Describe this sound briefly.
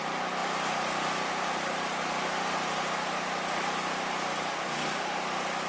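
DuroMax XP10000E generator's 16 hp four-stroke engine running steadily, just after starting.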